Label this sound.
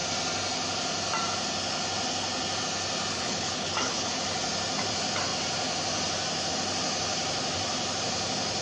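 engine parts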